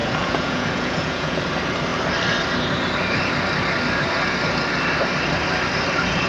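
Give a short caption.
Vehicle engines idling steadily, a continuous hum.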